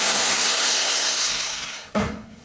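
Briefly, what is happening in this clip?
Power drill with a masonry bit boring a fixing hole through plaster into brickwork.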